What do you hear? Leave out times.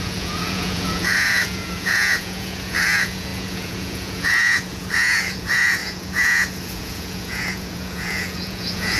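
Crows cawing repeatedly, in clusters of short, harsh calls, over a steady low hum.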